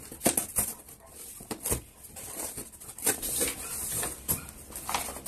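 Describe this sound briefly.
Cardboard shipping box being handled and opened: scattered knocks, scrapes and rustles of the cardboard and its flaps.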